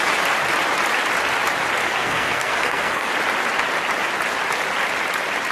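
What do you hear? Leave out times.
An audience applauding steadily.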